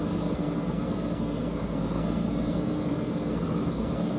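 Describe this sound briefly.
JCB backhoe loader's diesel engine running steadily at constant speed.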